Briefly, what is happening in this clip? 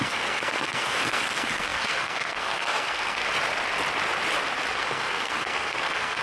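Heavy rain falling steadily.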